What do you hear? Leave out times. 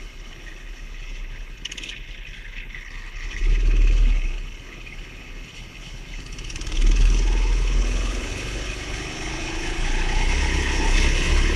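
Go-kart engine heard from onboard, its pitch rising and falling as the driver accelerates and eases off through the corners, with low rumbling wind noise on the camera microphone.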